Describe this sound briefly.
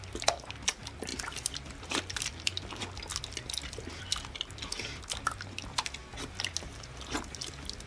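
Two people eating cold baked beans fast from a large stainless steel bowl: wet slurping, smacking and chewing, with irregular sharp clicks of spoons scraping and knocking against the bowl, over a faint low hum.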